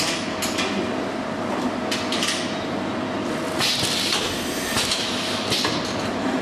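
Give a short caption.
Automatic L-sealing shrink wrapping machine running.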